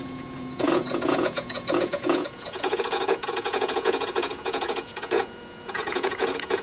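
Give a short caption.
Edged hand tool shaving a wooden axe handle blank held in a vise: bursts of quick, uneven scraping strokes.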